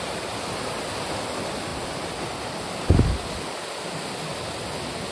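Mountain stream rushing and splashing over boulders, a steady even rush of white water. A single dull low thump sounds about three seconds in.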